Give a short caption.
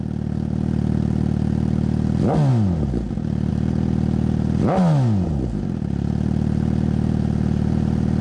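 Suzuki GSX-R1000 inline-four revved at standstill through a Racefit aftermarket exhaust.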